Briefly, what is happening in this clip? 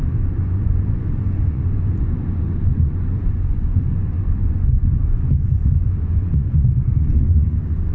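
Steady low rumble of road and engine noise inside a moving car's cabin.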